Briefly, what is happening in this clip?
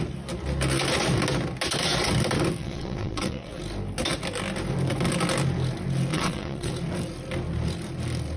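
Two Beyblade X spinning tops, Hasbro Chain Incendio and Takara Tomy Hells Chain, spinning and colliding in a plastic Beyblade X stadium.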